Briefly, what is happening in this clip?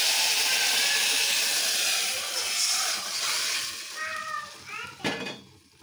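A loud sizzle as a hot oil tempering of garlic, green chillies, curry leaves and cumin is poured into the pot of tomato rasam.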